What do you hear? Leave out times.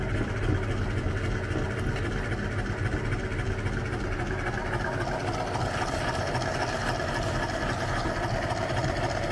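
Metal meat grinder running steadily with its large wheel spinning, a constant mechanical hum as it grinds ice cream wafer sandwiches to a soft paste.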